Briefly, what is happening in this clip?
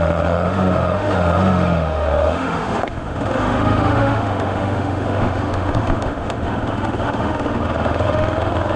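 Yamaha sport quad's engine running while being ridden, its pitch rising and falling with the throttle.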